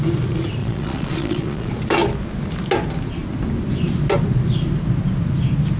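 Metal tin being handled and set down on a workbench: three sharp knocks, the middle one loudest, over a low steady rumble, with faint bird chirps behind.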